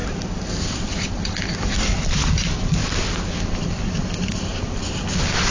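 Light handling of clear plastic card sleeves and rigid top loaders by gloved hands: a few soft clicks and taps, then a brief rustle of plastic near the end.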